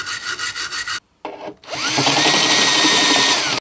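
A stiff brush scrubbing rust off a row of steel screw heads, about four strokes a second. After a short break, a small power tool spins up, runs steadily for under two seconds, then winds down.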